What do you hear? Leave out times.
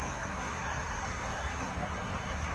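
Norfolk Southern freight train with three GE diesel locomotives approaching: a low, steady rumble that grows slowly louder.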